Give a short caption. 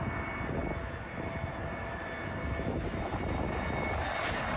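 Jet airliner on final approach.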